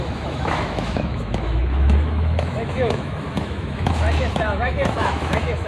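Indistinct voices of players talking on an outdoor court, with scattered short, sharp knocks of a rubber ball against paddles and concrete.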